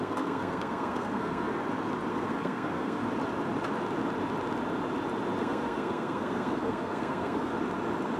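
Steady cabin noise inside a Boeing 737-900 airliner descending on approach to land: an even, low rush of airflow and jet engine sound.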